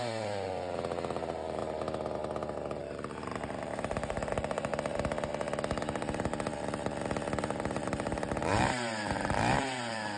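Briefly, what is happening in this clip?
McCulloch MC49 two-stroke go-kart racing engine running and being blipped on the throttle.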